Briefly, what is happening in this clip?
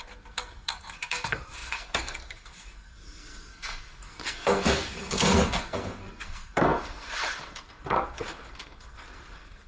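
Hand tools and small metal parts clinking and clattering on a workbench as a small appliance is taken apart to salvage its wire, in irregular bursts of handling noise.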